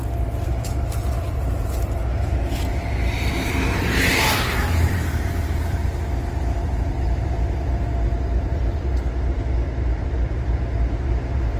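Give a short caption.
Matisa C75-2c ballast cleaner's machinery running steadily with a low rumble and a steady hum.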